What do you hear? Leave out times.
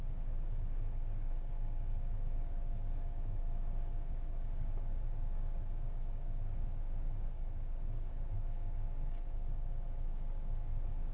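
A car engine idling, heard from inside the stationary car's cabin: a steady low rumble with a faint steady hum over it.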